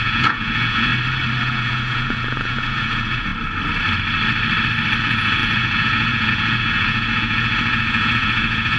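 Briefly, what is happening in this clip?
WISSOTA modified race car's V8 engine running at low speed, heard from inside the car.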